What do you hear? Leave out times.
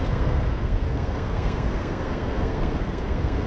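Wind rushing over an action camera's microphone along with tyre noise from a bicycle rolling along a paved path.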